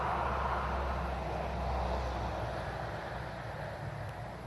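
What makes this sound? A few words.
vehicle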